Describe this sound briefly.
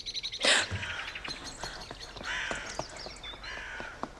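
Small birds chirping.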